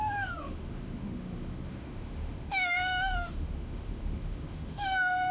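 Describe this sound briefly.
Female domestic cat in heat calling.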